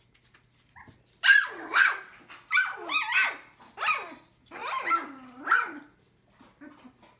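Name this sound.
puppy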